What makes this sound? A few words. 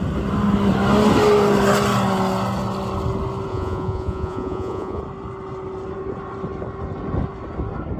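UTV engine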